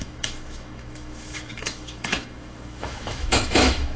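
A few small handling clicks over a faint steady hum, then about three and a half seconds in a louder scrape and knock as a squeaky office-type chair is scooted in.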